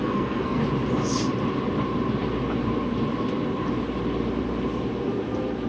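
Running noise heard from inside a Toei 12-600 series linear-motor subway car, a steady rumble with a faint whine that fades about halfway through, as the train nears a station.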